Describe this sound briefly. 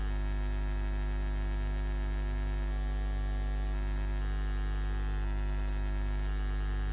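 Steady electrical mains hum on the audio feed: a low, unchanging buzz with many overtones.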